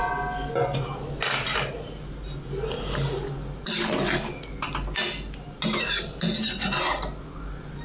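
A metal spoon stirring mushrooms in thick gravy in a metal pan. There is a ringing clink right at the start, then several bouts of the spoon scraping and clattering against the pan.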